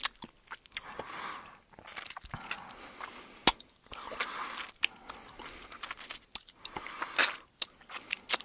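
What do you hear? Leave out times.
A man chewing and biting mouthfuls of luchi, the puffed deep-fried flatbread, with chicken curry, with irregular sharp clicks and short crunchy bursts from his mouth.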